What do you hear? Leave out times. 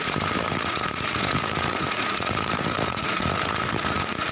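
Hammer drill boring under pressure, running in three long bursts.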